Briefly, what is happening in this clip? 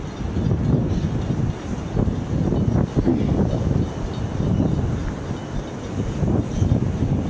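Outdoor ambience picked up by a walked handheld camera.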